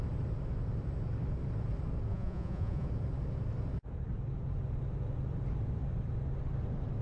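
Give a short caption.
Kenworth heavy-haul tractor's diesel engine droning steadily under way, with road noise.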